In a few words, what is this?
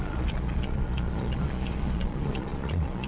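turn signal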